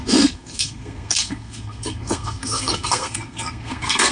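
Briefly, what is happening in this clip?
Close eating sounds of people eating rice and curry by hand: irregular wet clicks of chewing and lip-smacking, with occasional clinks of a fork and fingers against plates.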